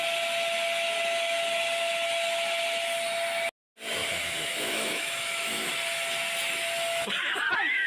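A steady hiss with a faint hum, broken once by a short dropout; about three-quarters of the way in, a woman shrieks and laughs in high, wavering cries.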